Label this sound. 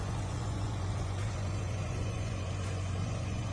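diesel engine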